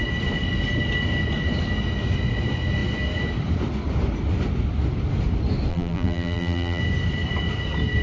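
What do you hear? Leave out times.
Long Island Rail Road M7 electric train moving past, its wheels rumbling steadily on the rails.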